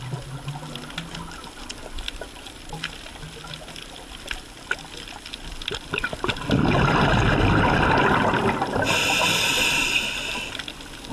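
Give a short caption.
Scuba diver breathing through a regulator, heard underwater.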